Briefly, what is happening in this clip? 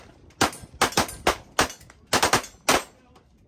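A string of pistol shots from a Laugo Arms pistol fired at steel targets, about fifteen sharp cracks at an uneven pace, some coming in quick pairs.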